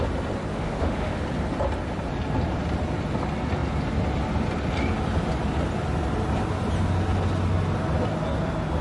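Steady low mechanical rumble and hum of a moving escalator, with the general background noise of a large shop.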